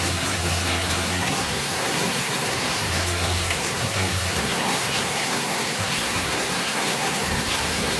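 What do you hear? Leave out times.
Steady rain falling, an even hiss.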